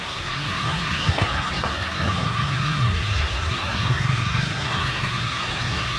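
Electric water pump running steadily and quietly on its new bearing and mechanical seal, building pressure: a constant hum with a steady high whine over it. Two light clicks come about one and one and a half seconds in.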